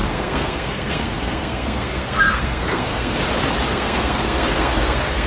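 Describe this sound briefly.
Wind rumbling on the microphone over a steady wash of choppy water.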